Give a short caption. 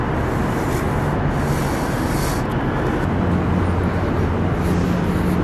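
Steady low city background noise at night, with a faint low hum that fades in and out.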